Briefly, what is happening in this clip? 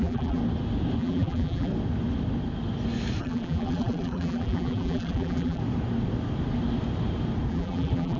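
Steady running noise of an E5 series Shinkansen heard from inside the passenger cabin.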